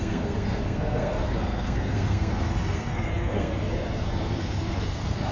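Steady outdoor background noise, a low even rumble, with faint distant voices now and then.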